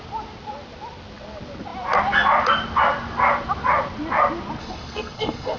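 A dog barking in a quick series of about seven barks, starting about two seconds in, with a few fainter sounds after.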